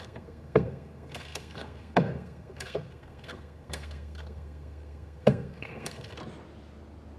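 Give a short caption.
Hand ratchet wrench clicking in short, irregular runs, with several sharper metal clanks of tools against the engine mount bracket, as the bolts of a new front engine mount are tightened.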